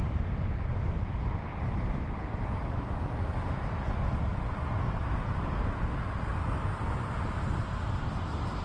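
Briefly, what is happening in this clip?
A car driving along a road: steady tyre and road noise with a low engine rumble, heard from a camera mounted in the car.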